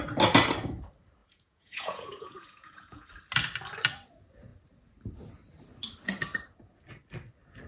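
Fork scraping and plates clinking as grilled fish is served from a platter onto plates, with a few sharp clinks among softer scraping.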